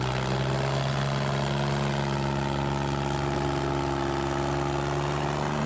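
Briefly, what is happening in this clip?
Diesel engine of a DI-50 tractor running.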